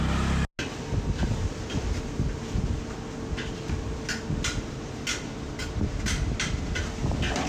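A metal ladle scooping steamed rice from a large metal pot into foam takeaway boxes: a run of sharp taps and knocks against the pot and box rims over a steady hum. The sound drops out for a moment about half a second in.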